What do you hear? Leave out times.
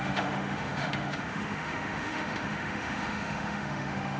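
Hitachi EX200 long-reach excavator's diesel engine running steadily, with a hydraulic whine that rises and falls as the long arm and bucket move.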